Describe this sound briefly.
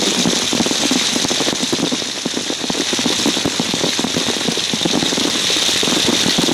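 Mains-pressure water jetting freely from a sawn-through blue PVC supply pipe and spattering onto the camera and wet ground: a steady loud rushing spray with a dense patter of drops. The supply is still on, so the cut pipe is running at full mains pressure.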